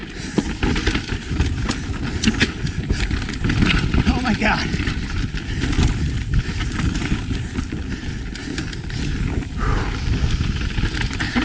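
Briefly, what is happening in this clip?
Yeti mountain bike ridden fast down a dry, loose dirt singletrack: a steady rush of tyre and wind noise, broken by frequent sharp clatters and knocks as the bike goes over bumps and roots.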